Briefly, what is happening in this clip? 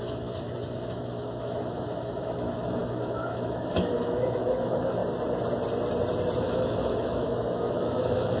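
Consul Maré CWL10 top-loading washing machine on its spin cycle: the motor hums steadily as the basket spins at speed.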